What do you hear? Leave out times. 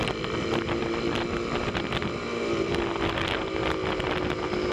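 Motorcycle engine running steadily at a cruise, its note rising and dipping slightly, with wind rushing over the microphone.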